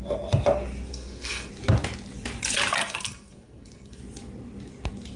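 Thick blended ice slush sliding and plopping out of a glass blender jar into a cup, with a few knocks and clinks of the jar and a louder slushy rush just past the middle.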